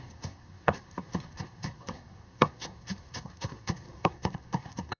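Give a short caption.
Cleaver chopping red onion on a round wooden chopping block: rapid, uneven knocks of the blade striking the wood through the onion.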